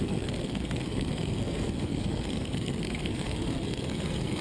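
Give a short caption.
Airflow buffeting a helmet-mounted camera's microphone under a parachute canopy: a loud, steady low rumble of wind noise.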